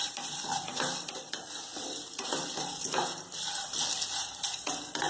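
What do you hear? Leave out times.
A spatula stirring and scraping whole coriander seeds and dried red chillies around a nonstick pan as they roast in a little oil and ghee, over a steady faint sizzle, with frequent sharp clicks and scrapes.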